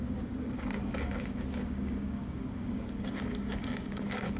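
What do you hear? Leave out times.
A cat crunching dry kibble.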